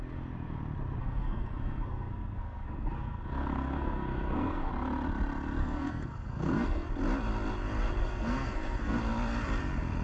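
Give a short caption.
Motocross dirt bike engine running continuously, revving up and down with the throttle as the bike is ridden, heard from a camera on the rider's vest.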